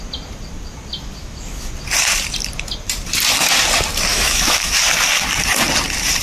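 Footsteps crunching and crackling through dry leaf litter and brush, starting about two seconds in after a quieter moment with a few faint high peeps.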